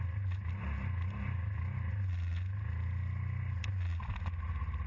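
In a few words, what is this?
motorcycle engine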